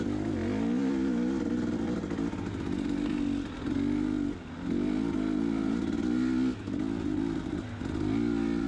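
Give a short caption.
2019 KTM 250 XC's single-cylinder two-stroke engine revving up and down again and again, its pitch rising and falling with the throttle, with a few brief drops when the throttle is shut.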